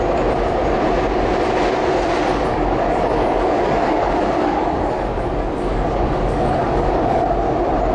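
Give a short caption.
Steady running noise heard inside a SEPTA Market-Frankford Line train car in motion: the rumble of wheels on rails.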